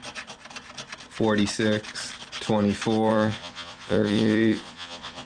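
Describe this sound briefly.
Scratch-off lottery ticket being scratched.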